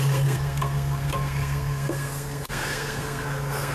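Van de Graaff generator running with a steady low hum. A few faint sharp clicks fall in the middle, the sharpest a little before three seconds in.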